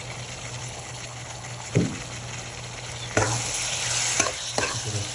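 Chopped pumpkin, onion and tomato frying in oil in a pan, sizzling, with one knock about one and a half seconds in. From about three seconds in, a metal spoon stirs and scrapes the pan in repeated strokes and the sizzle gets louder.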